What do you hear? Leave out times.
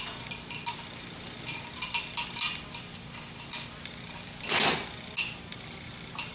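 Metal clinks and ticks of Allen wrenches being handled and set into the screw of the engine's timing pointer.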